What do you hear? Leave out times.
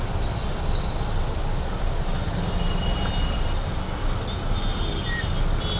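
Steady low rumble of city traffic in a jam, heard from a vehicle, with a few faint high chirps and squeaks scattered through it.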